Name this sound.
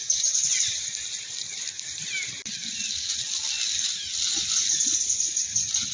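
outdoor ambience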